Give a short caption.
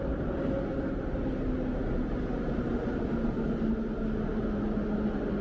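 Moscow Metro train running with a steady rumble, its motors whining in several tones that slowly fall in pitch as it slows.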